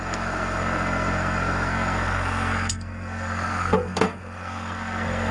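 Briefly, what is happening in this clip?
An engine running steadily at idle in the background, with scattered metallic clinks and knocks from a wrench and parts being worked on a snowmobile's suspension.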